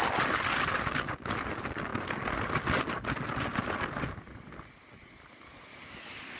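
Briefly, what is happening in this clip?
Rough, stormy sea waves crashing against a concrete sea wall and breaking into surf, a loud continuous rush of water.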